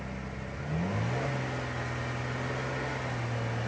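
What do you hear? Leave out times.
Holden Captiva 3.2-litre Alloytec V6 starting up and idling.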